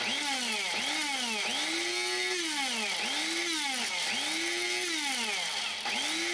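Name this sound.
spice grinder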